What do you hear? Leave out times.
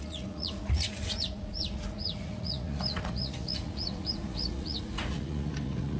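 Chicks peeping.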